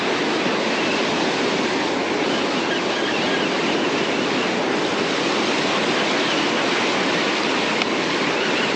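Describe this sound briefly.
Ocean surf: waves breaking and foamy wash running up the sand, a steady rush.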